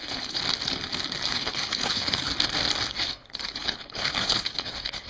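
Clear plastic zip-top bag crinkling and crackling as it is tipped and shaken to empty wet fruit and vegetable juice pulp into a stainless steel compost bin, with a brief pause about three and a half seconds in.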